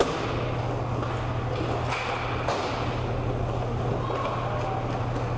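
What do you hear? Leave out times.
Roller hockey play on a plastic tile rink: inline skate wheels rolling and scraping and sticks clacking.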